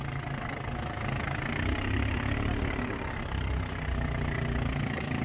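Engine of a 450cc farm bike running steadily while riding and towing a calf trailer.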